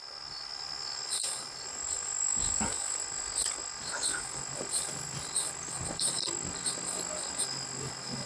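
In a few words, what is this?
crickets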